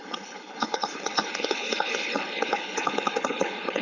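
Stylus tip clicking and tapping on a tablet screen during handwriting: faint, irregular clicks, a few at first and then several a second from about a second in.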